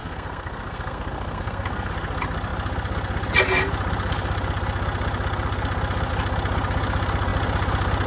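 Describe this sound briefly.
Massey Ferguson 148 tractor's three-cylinder diesel engine running loudly.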